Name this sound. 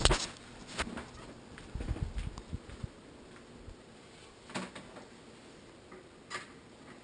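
bedding rustle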